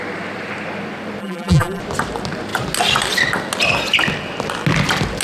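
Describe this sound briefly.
Table tennis serve and rally: the plastic ball clicks sharply off the bats and table in a quick, irregular series.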